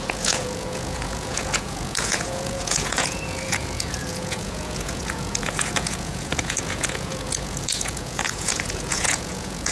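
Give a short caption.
A paper-backed sticker being handled and its backing paper peeled off: irregular crackles and rustles of paper and plastic, with sharp clicks here and there.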